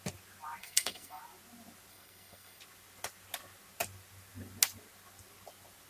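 Hands peeling the paper tear strip off an AirPods retail box and handling the cardboard box: faint scattered clicks and light taps, with short tearing rustles about half a second in and a few sharper clicks near the middle.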